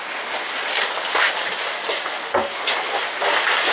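A few faint clicks and light knocks over a low steady hiss, the strongest about two and a half seconds in.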